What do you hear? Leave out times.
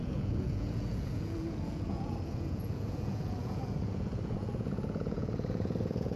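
A procession of motorcycles riding past one after another, several engines running together in a steady low rumble.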